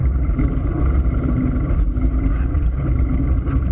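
Steady low rumble of wind buffeting and road vibration picked up by a handlebar-mounted camera on a road bike rolling along asphalt.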